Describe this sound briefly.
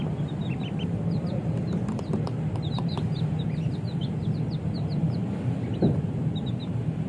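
A brood of chicks and ducklings peeping.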